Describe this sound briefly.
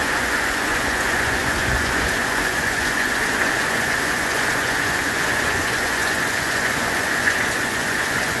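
Heavy monsoon rain pouring steadily.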